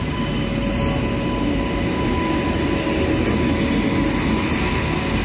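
WAP-5 electric locomotive and its express train running past: a steady rumble with a thin steady whine over it.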